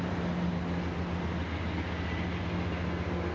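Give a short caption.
Amtrak Pacific Surfliner bi-level passenger cars rolling past on the rails as the train pulls out, a steady rumble of wheels with a low, even hum underneath.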